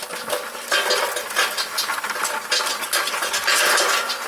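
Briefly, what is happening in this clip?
Small pieces of wood poured from a bucket into the metal reactor tube of a wood gasifier, clattering and rattling down inside in a rapid run of irregular clicks that comes in several heavier surges.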